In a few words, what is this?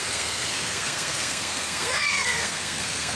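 cat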